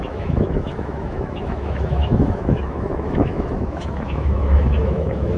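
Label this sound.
wind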